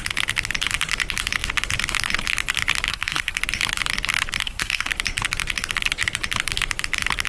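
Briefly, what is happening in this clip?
Fast typing on a Zoom65 V2 mechanical keyboard with lubed and filmed Gateron Oil King linear switches, a PC plate and PBT keycaps, and no foam inside: a steady stream of keystroke clacks.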